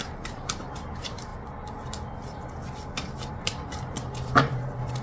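Tarot cards being handled and shuffled: a string of light, irregular card clicks and flicks, with one louder snap about four and a half seconds in.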